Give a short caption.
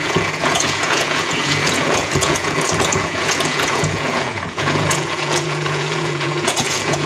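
Electric stick blender running in a plastic bucket of lye soap batter, a steady motor hum under a wet churning noise as it emulsifies the mix.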